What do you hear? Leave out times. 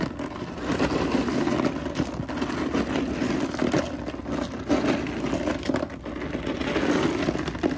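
Plastic breast milk storage bags crinkling and ice cubes shifting and knocking as they are packed by hand into a small cooler: a steady rustle broken by many sharp clicks.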